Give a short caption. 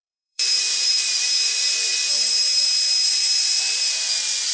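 Angle grinder fitted with a sanding disc, running with a steady high whine as a small wooden part is sanded against it.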